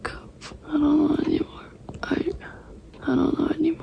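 A young woman's sleepy whispered mumbling in two short phrases, with a couple of faint clicks near the start.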